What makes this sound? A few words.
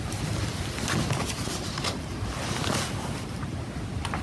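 book pages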